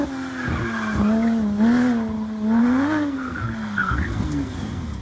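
Porsche 911 GT3 flat-six engine with an IPE exhaust, held at high revs while driving hard through a turn, its pitch swinging up and down with the throttle. Near the end the note fades into a low rumble as the car settles.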